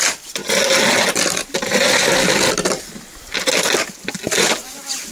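Snow crunching and scraping in a run of uneven strokes, one long stroke about half a second in and several shorter ones after.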